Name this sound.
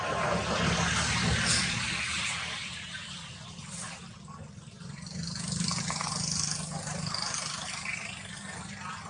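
dry leaves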